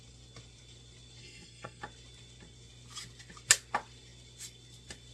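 Hands patting and pressing a loose crumb crust flat in a parchment-lined metal baking pan: faint scattered taps and rustles over a low steady hum, with two sharper clicks about three and a half seconds in.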